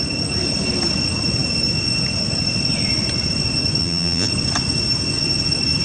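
A steady high-pitched whine held on one unchanging pitch over a constant background hiss, with two faint clicks a little after the middle.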